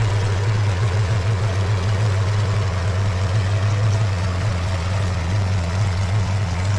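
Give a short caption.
A heavy engine running steadily at a constant speed, a deep unchanging hum for the whole stretch.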